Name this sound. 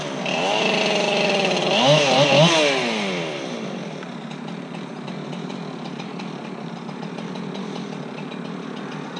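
chainsaw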